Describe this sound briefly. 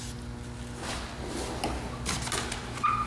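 A paper towel wiping a car windshield after a spray of glass cleaner: a few faint scratchy rubs.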